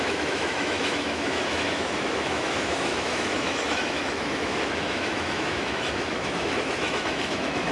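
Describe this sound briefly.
Freight cars of a Union Pacific manifest train rolling past: loud, steady noise of steel wheels running on the rails.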